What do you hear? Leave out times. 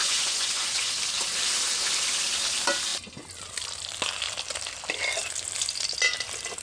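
Magur (walking catfish) pieces frying in hot mustard oil.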